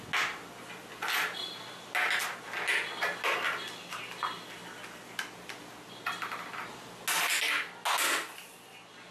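Walnut shells being cracked and crushed on a hard desk top: scattered knocks and clicks, then two loud cracking crunches near the end.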